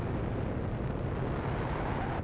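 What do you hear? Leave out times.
Wind noise on the camera microphone of a paraglider in flight: a loud, steady rushing rumble of airflow.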